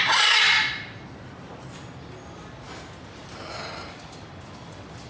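Blue-and-yellow macaw giving two loud, harsh, raspy squawks back to back at the start, then a much fainter call about three and a half seconds in.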